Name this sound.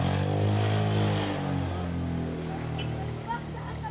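car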